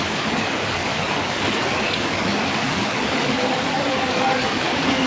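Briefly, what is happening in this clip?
Heavy rain pouring onto a paved street, a dense, steady hiss of water with no let-up.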